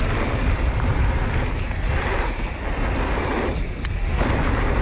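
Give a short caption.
Wind buffeting the microphone during a mountain-bike descent of a flow trail.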